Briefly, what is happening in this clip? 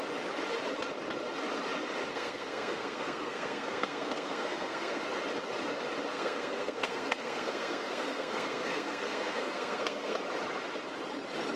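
Coaches running along the track at speed: steady wheel-on-rail running noise with occasional clicks from the rail joints.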